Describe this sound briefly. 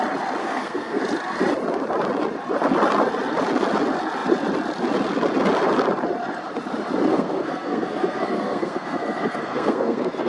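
Excavator-mounted vibratory pile hammer and the excavator's engine running as a steel sheet pile is vibrated into the ground.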